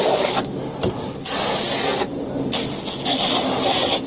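Graphite pencil scratching across watercolour paper: three long strokes with short pauses between them.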